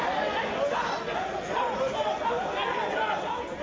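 Crowd of many voices talking and shouting over one another, loud and steady.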